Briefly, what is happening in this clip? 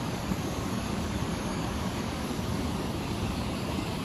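Rushing stream cascading over boulders: a steady, even rush of water.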